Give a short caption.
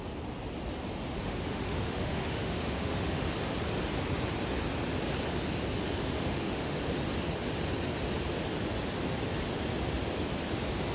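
Niagara Falls and the rushing river in front of it.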